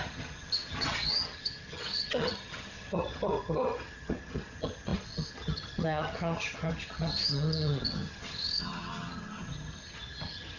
Soundscapes > Indoors
ambient sounds of a quiet evening visiting friends in the forest
ambient, chittychat, mic, rumbles